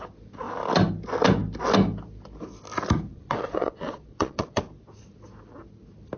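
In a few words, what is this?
balloon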